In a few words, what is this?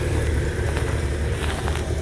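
engine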